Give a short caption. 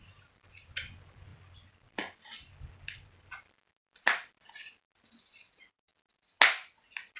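A kitchen knife slicing large red chilies on the diagonal on a plastic cutting board, with a sharp tap each time the blade meets the board, at an uneven pace.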